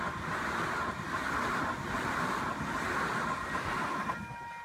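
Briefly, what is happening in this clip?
Level crossing alarm ringing at a steady pitch while an electric intercity train approaches and passes. The train's rush builds.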